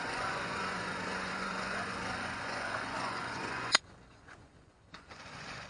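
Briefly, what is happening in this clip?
An engine running steadily.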